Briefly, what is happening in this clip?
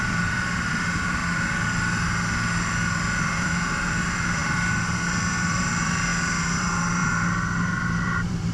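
CNC mill-turn machine dry-turning a spinning cast iron brake rotor with a ceramic finishing insert.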